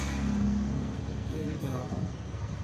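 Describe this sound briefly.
Light metallic clinks and knocks of hand tools being handled around a motorcycle's fuel-pump mounting, with a voice talking now and then.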